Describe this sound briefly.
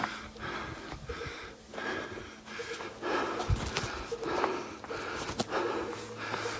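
A hiker's heavy breathing while climbing.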